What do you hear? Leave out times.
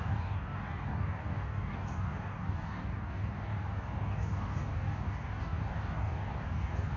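Brief high bird chirps at irregular intervals over a steady low rumble.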